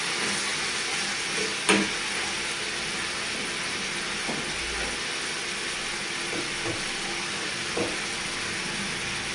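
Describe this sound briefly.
Pieces of meat sizzling as they fry in a pan, stirred with a metal ladle that scrapes and knocks against the pan now and then.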